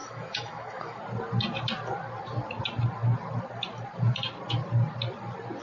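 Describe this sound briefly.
Scattered, irregular sharp clicks, about a dozen, from someone working a computer, over a faint low pulsing hum.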